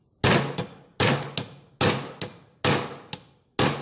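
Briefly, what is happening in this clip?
Hammer blows on a bolt set through a white disc lying in a steel vise.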